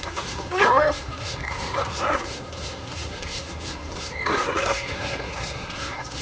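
Blue-and-gold macaw calling: one loud rising call about half a second in, then shorter calls and falling squeaks. A trigger spray bottle misting the bird hisses in short squirts under the calls.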